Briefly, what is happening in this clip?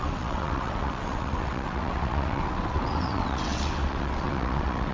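Steady low rumble of a Class 172 diesel multiple unit standing at the station platform with its engines running.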